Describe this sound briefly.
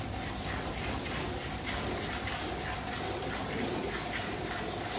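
Milk squirting from a cow's teats into a metal bucket during hand milking, a steady, unbroken run of squirts.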